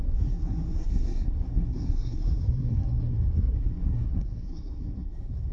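Deep, steady rumble inside the cabin of an Airbus A350-900 moving along the runway for take-off: engine and landing-gear noise. It eases somewhat about four and a half seconds in, with faint wavering high tones coming and going above it.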